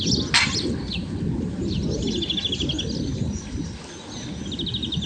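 Songbirds chirping, with two quick high trills of evenly repeated notes, over a steady low outdoor background rumble; a short sharp click comes about half a second in.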